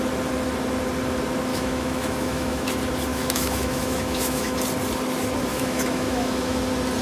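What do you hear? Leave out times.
A steady mechanical hum, with a few faint sharp clicks from a machete working through a permit fish as it is cut into steaks.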